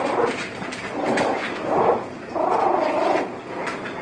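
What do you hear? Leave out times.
Three-week-old puppies whimpering and squeaking in short, irregular high calls, scattered through the whole stretch, with light clicks and scratches in between.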